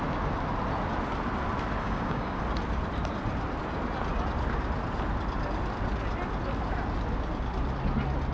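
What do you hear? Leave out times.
Road traffic on a wide multi-lane city street.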